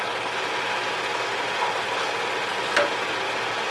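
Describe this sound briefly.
Film projector running with a steady mechanical whir while showing silent home movies.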